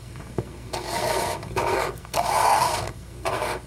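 Sharpie marker tip faintly scratching across marker paper in four short strokes, starting about a second in, as a zigzag line is drawn.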